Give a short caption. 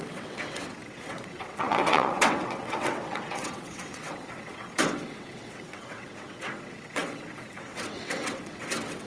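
Chicken wire mesh being handled while a small metal fence clip is fitted by hand to join two pieces: scattered sharp clicks of wire on metal.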